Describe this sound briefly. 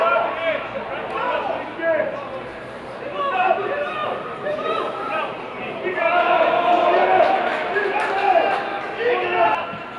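Footballers shouting and calling to one another on the pitch, with occasional sharp thuds of the ball being kicked. There is no crowd noise, as the stands are empty.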